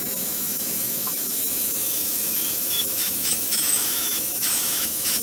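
Nitrogen hissing steadily out of open copper refrigerant lines as they are purged, with a few light handling clicks in the second half.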